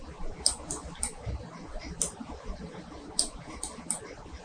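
Computer mouse button clicks, quiet and irregular: about seven or eight in all, some in quick runs of two or three, as points of rectangles are clicked on a 3D modelling plan.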